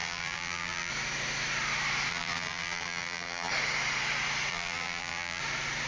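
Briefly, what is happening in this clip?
Pressure-washer wand blasting water onto a brick wall: a loud, steady hiss that swells and shifts as the spray sweeps across the bricks, over a steady engine hum.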